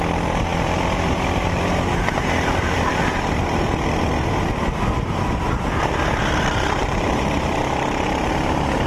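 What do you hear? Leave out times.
Racing kart engine running flat out at race speed, heard onboard, its pitch rising and falling as the kart brakes and accelerates through corners.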